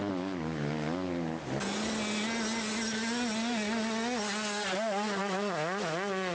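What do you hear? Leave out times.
Enduro dirt-bike engines revving hard under load in sand, the pitch rising and falling quickly as the throttle is worked.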